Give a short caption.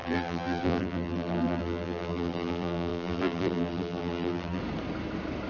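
Small fishing boat's engine running steadily, with a few sharp knocks of gear.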